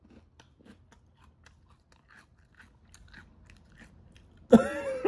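Close-up chewing of a mouthful of Hot Cheetos: a rapid, irregular run of crisp crunches. Near the end, a sudden loud burst of voice breaks out through the full mouth.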